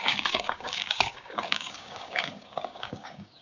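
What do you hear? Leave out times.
Meat grinder mincing tomatoes and peppers: wet squelching and crunching as the pulp is forced through the plate.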